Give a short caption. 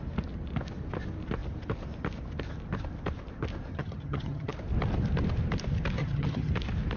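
Running footsteps of Nike Vaporfly Next% 2 racing shoes striking pavement in a quick, even rhythm.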